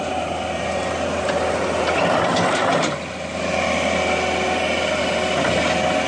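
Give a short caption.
John Deere 317 skid steer loader's diesel engine running steadily while the machine works its bucket and drives across gravel.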